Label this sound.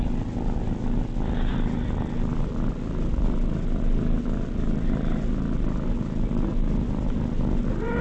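cat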